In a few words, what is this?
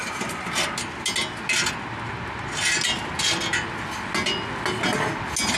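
metal fitting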